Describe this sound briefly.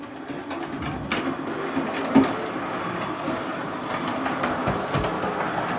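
Brass 7mm-scale D11 4-4-0 model locomotive running along the track.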